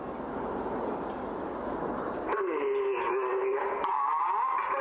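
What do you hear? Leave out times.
BAE Hawk T1 jets, each with a single Adour turbofan, flying past in formation.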